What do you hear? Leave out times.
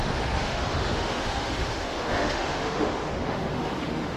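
Surf washing and splashing against the rocks, with wind buffeting the microphone.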